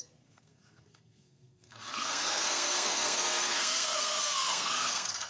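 Electric drill driving a hole saw through 6 mm MDF board. The drill starts about one and a half seconds in, runs for about three seconds with its pitch wavering as the saw bites, and winds down near the end as the cut goes through.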